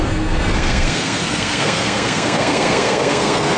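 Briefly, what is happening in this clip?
Storm at sea. A steady low rumble under wind and crashing waves gives way, after a cut, to a loud even rushing of wind and water.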